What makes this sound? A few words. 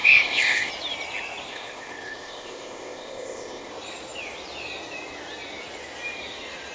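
bird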